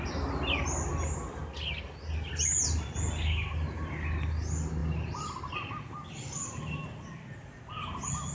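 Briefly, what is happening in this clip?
Many birds chirping and calling in short, repeated notes over a low rumble.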